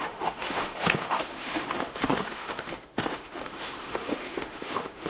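Cardboard box being opened by hand: flaps pulled and torn and the carton shuffled and scraped on a wooden table, a run of irregular rustles, scrapes and light knocks.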